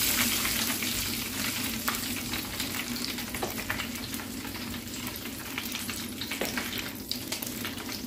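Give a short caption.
Coated chicken strips deep-frying in a pot of hot oil.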